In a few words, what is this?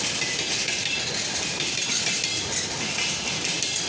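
freight train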